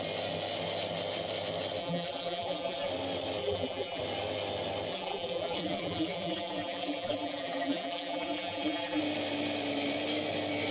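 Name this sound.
angle grinder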